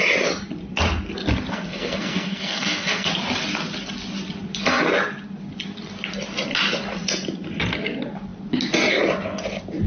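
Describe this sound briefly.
Close-miked eating of snail curry with the fingers: wet sucking and slurping of snails from their shells, chewing, and small clicks of shells and fingers on a steel plate. Several longer slurps stand out.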